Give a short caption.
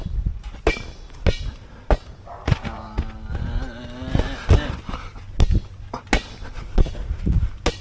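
Irregular sharp slaps of hands hitting a large inflatable ball as it is batted back and forth, with softer thuds on the trampoline mat between them.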